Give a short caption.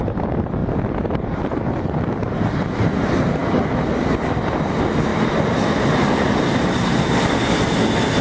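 B-52H Stratofortress's eight TF33 turbofan jet engines at takeoff power during the takeoff roll: a steady noise that grows louder.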